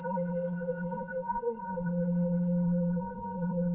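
A singing bowl ringing on after a single strike. A strong low hum sits under several higher overtones, and the low tone wavers slowly as it sustains.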